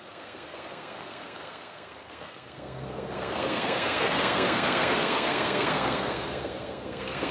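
Sea waves: a long surge of surf that swells to its loudest about four seconds in and then slowly falls away.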